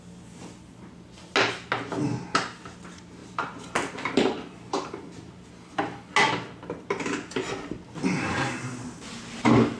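Knocks and clunks of workshop power tools and gear being moved and set down, with the sliding miter saw among them: about half a dozen sharp hits, the loudest about one and a half seconds in, in the middle and just before the end. A short scraping stretch comes just before the last hit.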